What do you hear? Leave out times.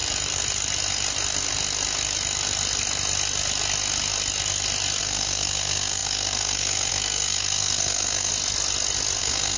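Bench grinder wheel grinding down the hex head of a steel bolt spun against it in a cordless drill: a loud, steady hiss of metal on the abrasive wheel over the grinder's hum.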